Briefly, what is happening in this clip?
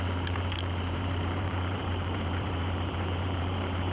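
Steady drone of a light single-engine airplane's engine and propeller heard inside the cabin.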